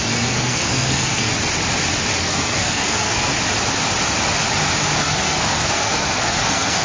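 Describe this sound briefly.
Jets of a fountain splashing down: a steady, even rush of water.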